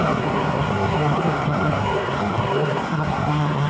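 Electric blender's chopper running steadily at full speed, its blade grinding chunks of peeled horseradish root into crumbs.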